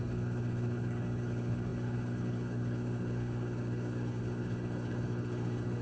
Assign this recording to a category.
Sound effects > Objects / House appliances